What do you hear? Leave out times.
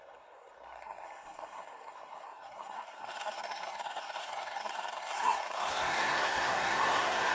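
Makita DJR187 18 V brushless cordless reciprocating saw running with no blade and no load.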